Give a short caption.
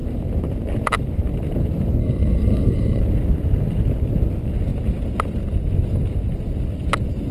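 Mountain bike ride down a dirt forest trail heard through a helmet camera: a steady low rumble of wind and tyres on the microphone, with about eight sharp clacks from the bike jolting over bumps.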